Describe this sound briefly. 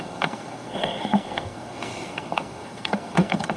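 Scattered light clicks and taps, a few close together.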